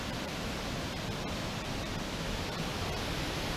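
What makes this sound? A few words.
waterfall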